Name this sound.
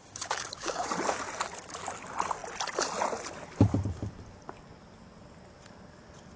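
water splashing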